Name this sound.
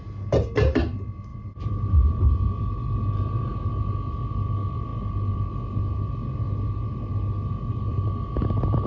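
plastic packet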